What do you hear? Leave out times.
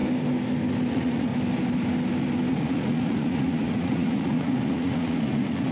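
John Deere S790 combine heard from inside its cab, running while harvesting and unloading corn into a grain cart: a loud, steady machine drone with a constant hum over the rumble of the engine and threshing and unloading machinery.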